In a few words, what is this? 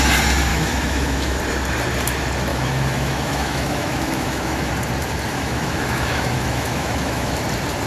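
rain and wind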